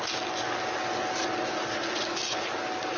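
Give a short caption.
Steady rushing hiss of a 55-gallon drum wood-stove evaporator at work: maple sap at a hard boil in its steel pans while a fan blows on the hardwood fire, with a faint steady hum underneath.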